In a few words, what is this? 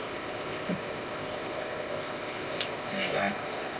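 frying pan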